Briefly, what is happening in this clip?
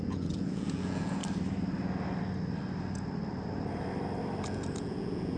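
Steady low engine hum of a running motor vehicle, with a few light metallic clicks from long-nosed pliers working a hook out of a bullhead catfish's mouth.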